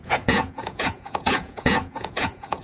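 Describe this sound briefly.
Radish being sliced on a mandoline slicer.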